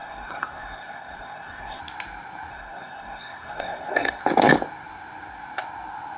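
Low steady hum of a laptop recording with a few faint clicks. About three and a half seconds in comes a short, loud clatter of knocks and rustling, the loudest sound here.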